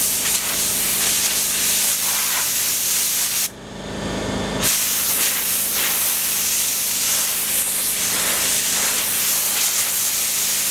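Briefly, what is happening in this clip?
Compressed-air blow gun on a coiled air hose hissing as it blasts sanding dust off a table top.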